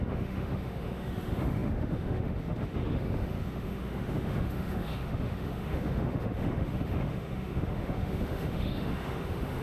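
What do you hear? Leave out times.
Motorbike riding through town traffic: its engine running with steady wind rumble on the microphone.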